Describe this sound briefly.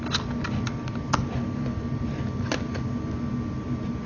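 Scattered light clicks and knocks of the recording phone being handled and propped up, about ten in all, over a steady low hum.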